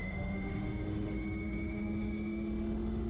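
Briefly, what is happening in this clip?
Quest Kodiak's Pratt & Whitney PT6A turboprop spooling up during engine start: a whine that rises slowly in pitch as the gas generator accelerates and the propeller begins to turn, over a low rumble.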